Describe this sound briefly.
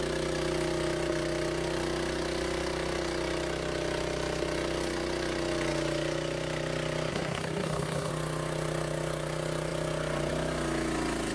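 The Kärcher 3000 PSI pressure washer's 9 hp Honda single-cylinder engine catches on the pull cord, started on choke with the water still off, and settles into a steady run.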